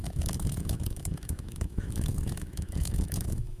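Rapid typing on a computer keyboard: a dense, quick run of key clicks as a sentence is entered.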